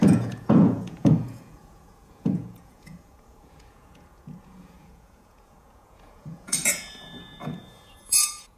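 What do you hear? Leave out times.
Vintage AEG electric drill spinning a circular saw disc freely, run in short trigger bursts whose whine rises and falls.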